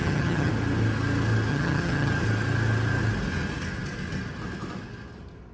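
Pressure washer running, a steady motor hum under the hiss of spraying water. The hum cuts out a little past halfway, and the sound then fades away to quiet.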